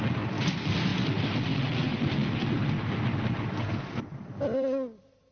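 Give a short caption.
A steady rushing noise with no beat or tune.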